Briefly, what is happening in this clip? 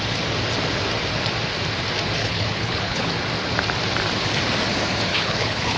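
Steady beach ambience: small waves washing onto the sand, a continuous even hiss with a few faint ticks.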